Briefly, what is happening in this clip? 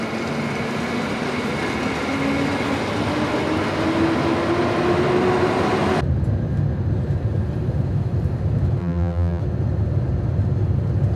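Passenger train.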